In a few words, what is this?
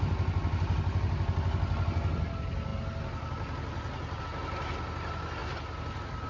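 tractor engine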